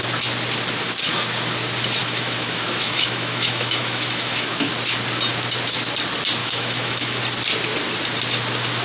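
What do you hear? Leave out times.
Kitchen knife working the skin off a small bluegill fillet on a plastic cutting board: irregular small clicks and taps of the blade against the board and skin, over a low steady hum.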